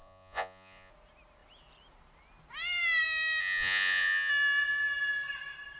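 A cat's single long, loud yowl, rising at first and then held and slowly falling over about three and a half seconds, with a sharp smack about a second into it. Earlier, a held tone stops at a short click about half a second in.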